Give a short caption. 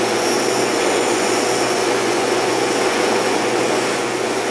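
Oscillating spindle sander running with its dust-collection hookup: a steady motor hum and rush of air while a cherry drawer pull is pressed against the spinning sanding drum to shape it.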